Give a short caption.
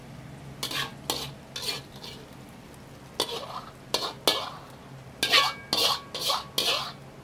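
A metal ladle scraping and clanking against a wok as the last of the thick sauce is pushed out onto the plate.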